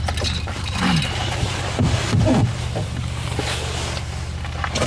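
Clothing and gear being handled and pulled on, with scattered rustles and knocks over a steady low hum. About a second in, and twice more around two seconds in, come loud, short, low sounds that slide down in pitch.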